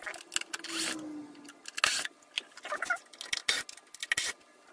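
Irregular clicks, taps and knocks of plastic and metal parts being handled as a circuit board is worked loose from an opened portable speaker, with a few louder knocks and a faint short falling hum early on.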